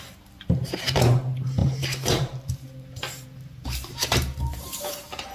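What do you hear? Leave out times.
A deck of tarot cards being shuffled and handled by hand: irregular soft slaps and rustles of the cards, a dozen or so scattered through.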